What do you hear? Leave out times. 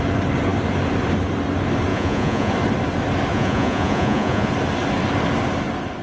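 Combine harvester working in wheat: a steady drone of engine and threshing machinery with a constant hum.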